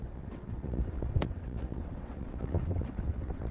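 Wind buffeting the microphone: a steady low rumble, with a single short click about a second in.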